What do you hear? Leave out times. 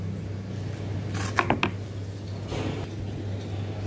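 Kitchen knife cutting watermelon on a plastic cutting board: several sharp knocks of the blade hitting the board, scattered irregularly, over a steady low hum of kitchen machinery.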